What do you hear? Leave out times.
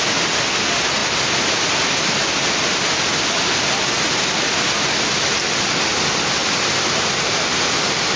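Cheonjiyeon Waterfall's twin falls pouring into their plunge pool.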